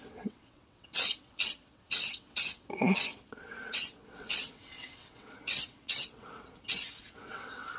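Aerosol spray can of Krylon Rust Tough gloss enamel paint hissing in about ten short bursts, each well under half a second, with pauses between them, as a light coat of paint is laid on.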